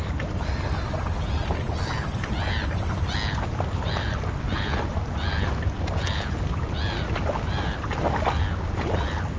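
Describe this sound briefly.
Choppy, wind-ruffled estuary water lapping at the shore, with a steady low wind rumble on the microphone.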